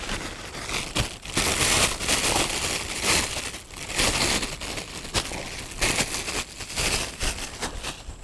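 Clear plastic bag crinkling as it is handled close to the microphone, in irregular bursts.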